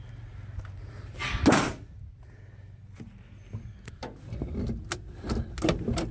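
Handling noises in a Jeep J10's cab, with the engine not running: one loud thump about one and a half seconds in, then a run of irregular clicks and knocks near the end as the accelerator pedal is pumped by hand.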